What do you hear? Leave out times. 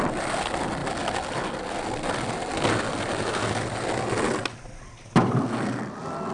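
Skateboard wheels rolling over hard ground.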